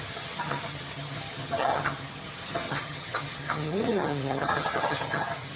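Minced pork with chili bean paste sizzling in a hot wok while a spatula scrapes and tosses it in quick strokes. A short tone rises and falls about three and a half seconds in.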